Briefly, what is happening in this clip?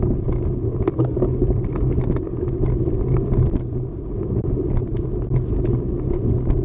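Mountain bike being ridden hard along a dirt trail: a steady, loud rumble of tyres and rushing air, with scattered clicks and knocks from the bike rattling over rough ground.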